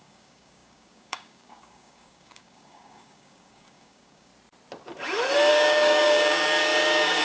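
A Tyco HO slot car's small electric motor starts up about five seconds in, its whine sweeping quickly up in pitch and then running steadily, its armature freshly oiled and its shoes and commutator just cleaned. Before that there is near silence with a single light click.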